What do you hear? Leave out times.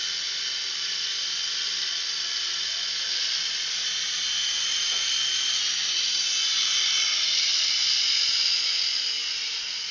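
Syma S026G toy Chinook-style RC helicopter in flight: a steady high-pitched whine from its small electric motors and twin rotors, swelling louder and easing off as it moves about.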